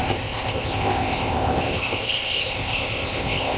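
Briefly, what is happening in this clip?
A vehicle engine running steadily, with a steady higher tone over its low hum.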